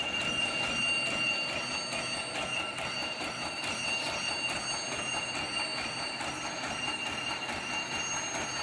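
Double-strand reverse-twist barbed wire machine switching on at its start button and then running steadily. It makes a dense, even mechanical rattle of gears and twisting mechanisms, with a steady high whine over it.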